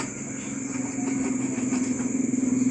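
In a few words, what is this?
engine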